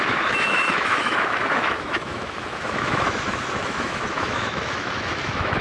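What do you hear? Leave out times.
Wind rushing over a helmet-mounted microphone on a moving motorcycle, mixed with road noise.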